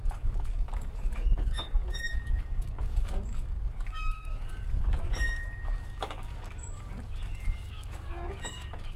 whines of platforms of a floating pier, gulls and lots of wind